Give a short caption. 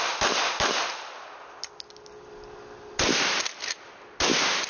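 Gunfire.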